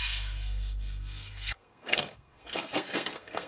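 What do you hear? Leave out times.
About four long rasping scrubbing strokes on the rusty steel barrel and action of a Chassepot M1866 rifle, over a low steady hum.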